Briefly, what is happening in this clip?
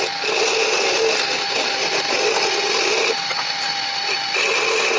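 A wood lathe spinning a wooden stick while a chisel cuts along it: a continuous scraping hiss of cutting over a steady hum. It breaks off briefly several times as the tool lifts away from the wood.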